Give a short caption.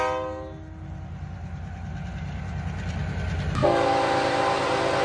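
A string of diesel locomotive air horns from several passing freight trains, cut one after another.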